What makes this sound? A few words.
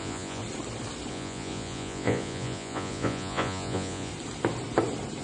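frying garlic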